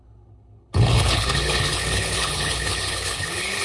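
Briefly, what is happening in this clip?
Countertop blender with a glass jar puréeing tomato, onion, garlic and water.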